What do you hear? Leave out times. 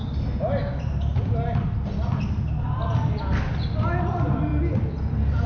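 A basketball bouncing on a hard court among players calling out and chattering, with several short sharp knocks scattered through. A steady low hum runs underneath.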